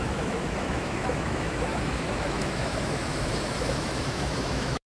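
Steady rushing of a small waterfall and stream over rocks, cutting off suddenly near the end.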